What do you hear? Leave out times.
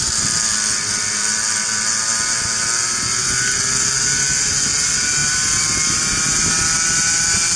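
Racing go-kart engines heard on board at speed.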